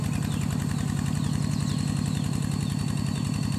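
Two-wheel walking tractor with cage wheels, its engine running steadily with a fast even putter while it works a wet, muddy paddy field.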